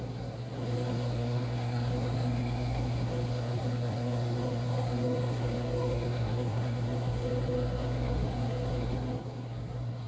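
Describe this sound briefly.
Refrigeration machinery running.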